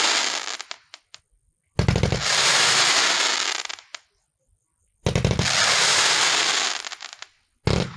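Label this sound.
firework cake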